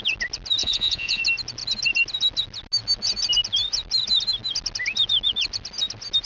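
Small birds chirping, many short high calls quickly overlapping in a continuous birdsong background, over a faint low hum.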